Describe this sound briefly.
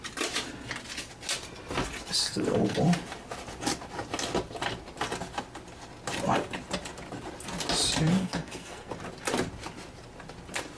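Painter's tape being torn off and pressed on by hand: irregular clicks and crackles.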